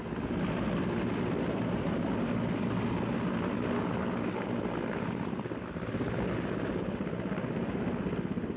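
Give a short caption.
A military helicopter's rotors and engine running loudly and steadily.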